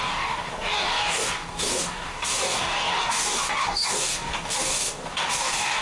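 Aerosol spray can of primer being sprayed in a run of short hissing bursts with brief gaps between them, laying a coat of primer onto a headlamp shell.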